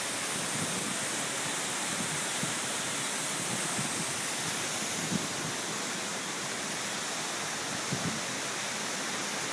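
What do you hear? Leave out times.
Waterfall pouring down a rock face into a pool: a steady, unbroken rush of falling and splashing water.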